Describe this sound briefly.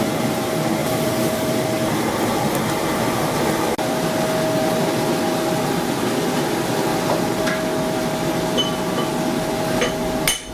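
Blacksmith's hammer striking a red-hot steel bar on an anvil, each blow with a short metallic ring.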